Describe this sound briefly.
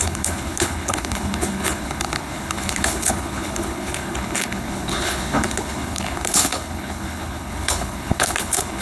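Stiff clear plastic blister packaging of a dimmer switch being handled and pried at, giving irregular sharp clicks and crackles.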